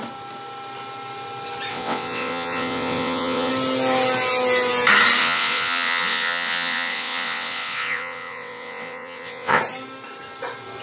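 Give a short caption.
Ryobi sliding miter saw running with a steady motor whine.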